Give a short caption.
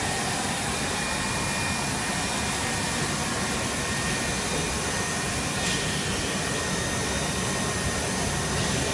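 Rubber microwave vulcanization production line running: a steady rushing hum of its oven blowers and drive motors, with faint high steady whines.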